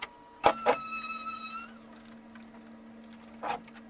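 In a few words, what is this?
drill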